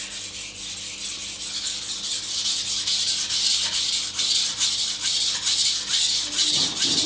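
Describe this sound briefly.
Steel kitchen knife blade stroked rapidly back and forth on a wet 400-grit water stone.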